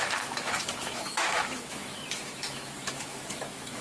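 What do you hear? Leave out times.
Irregular sharp knocks and clicks of a plastic bottle filled with dry treats being nosed and pushed about on a wooden deck by a dog, with the rattle of treats and the dog picking pieces off the boards.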